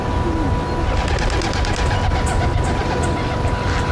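Outdoor ambience with birds calling: low, curving calls early on and short, high chirps in the second half. A quick run of sharp clicks comes about one and a half seconds in.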